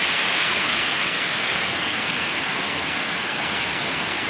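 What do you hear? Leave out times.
Steady rushing of flowing water from a small mountain waterfall cascading down rocks.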